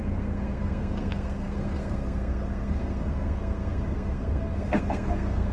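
Volvo lorry's diesel engine idling with a steady low hum, heard inside the cab, with a couple of light knocks about four and a half seconds in.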